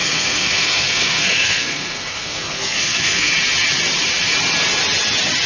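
Steady, loud hiss of machinery noise on a factory floor, with a brief dip about one and a half seconds in.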